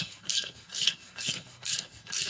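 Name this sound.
ratchet wrench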